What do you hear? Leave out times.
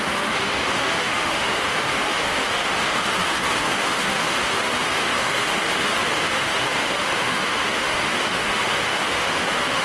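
Heavy rain pouring down in a storm: a loud, steady, even rush.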